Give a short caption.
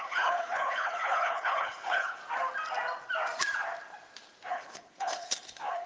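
A pack of beagles baying in chorus while running a rabbit on scent.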